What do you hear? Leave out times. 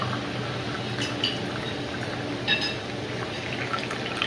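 Brewed coffee poured from a glass carafe into a mug: a faint steady trickling stream, with a few light clinks.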